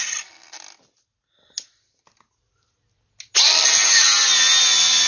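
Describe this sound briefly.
Milwaukee cordless angle grinder cutting steel at a boat trailer's roller bracket.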